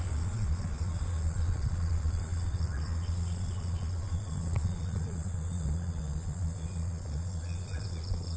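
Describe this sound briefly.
Steady high-pitched insect chirring over a low rumble.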